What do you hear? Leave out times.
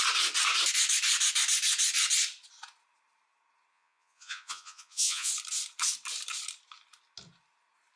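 Sandpaper being rubbed back and forth on a metal wrench by hand, in quick, even strokes.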